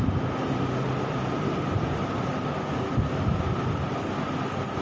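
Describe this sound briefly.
BTS Skytrain Green Line electric train running: a steady noise with a steady high tone held over it.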